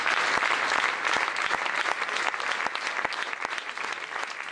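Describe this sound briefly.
Theatre audience applauding, many hands clapping together.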